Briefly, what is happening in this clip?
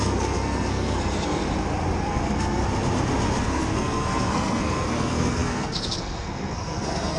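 Onboard sound of a Sodi rental go-kart at racing speed.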